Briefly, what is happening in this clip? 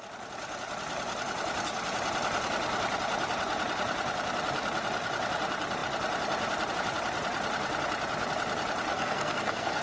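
A 1930s Le Roi 3 HP power unit engine running steadily, belt-driving an antique flat-belt centrifugal pump, with water gushing from the pump's discharge hose into a stock tank.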